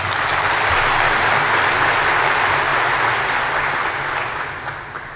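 Audience applauding, a dense spread of clapping that builds at once and dies away about five seconds in.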